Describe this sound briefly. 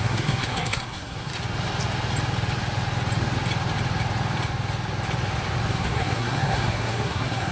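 Small motorcycle engine pulling a tuk tuk carriage, running steadily under way with road and traffic noise.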